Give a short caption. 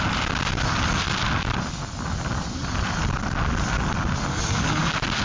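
Two-stroke Suzuki RM250 motocross bike ridden on a dirt track, its engine heard through heavy wind buffeting on the camera microphone.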